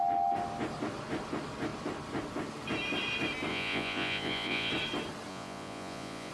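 Steam locomotive whistle: a short, loud two-note blast, then steady chuffing at about four puffs a second. A higher whistle with several notes sounds over the puffing for a couple of seconds, and the chuffing stops a little later.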